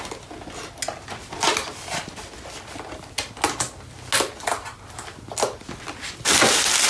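Scattered light rustles and taps as a paper gift bag is handled, then louder, continuous crinkling of paper near the end as the bag is opened and its tissue paper disturbed.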